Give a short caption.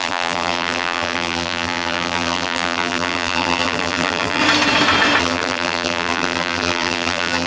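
Double-stack container well cars of a long freight train rolling past: steel wheels clattering over the rails with a steady rumble and thin, high wheel squeals coming and going. A few sharp metallic clanks stand out.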